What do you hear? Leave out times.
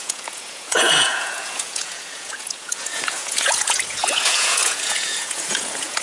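Shallow pond water splashing and trickling as a beaver is worked out of a trap and the trap is reset, with scattered clicks and knocks from the handling.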